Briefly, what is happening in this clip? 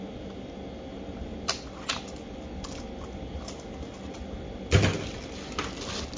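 Scattered plastic clicks and taps as the keyboard of a Toshiba Satellite C650 laptop is pried from its latches and lifted out of the case.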